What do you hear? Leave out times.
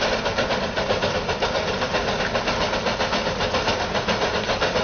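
Narrow-gauge steam locomotive hauling a coal train, working steadily under load. Its exhaust beats come in a rapid, even chuffing that runs together into a continuous sound.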